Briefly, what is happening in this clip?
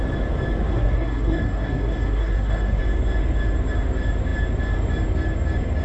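Diesel freight train passing, getting louder as it approaches.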